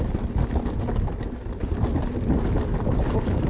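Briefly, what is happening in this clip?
Wind noise on an action camera's microphone during a fast mountain bike descent over rough dirt singletrack, with a dense run of small rattles and knocks from the bike over roots and rocks.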